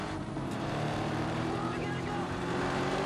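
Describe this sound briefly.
A car engine revving as the car speeds toward the listener.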